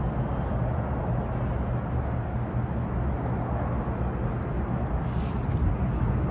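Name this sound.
jet aircraft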